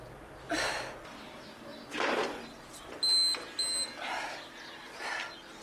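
A woman breathing out hard with each decline push-up, about one breath every second, the loudest about two seconds in. Around the middle an interval timer gives two short high beeps.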